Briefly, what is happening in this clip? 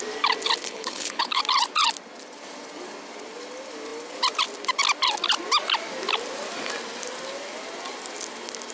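Aerosol spray-paint can being shaken, its mixing ball rattling inside the metal can in bursts of quick, ringing clinks, several times with pauses between.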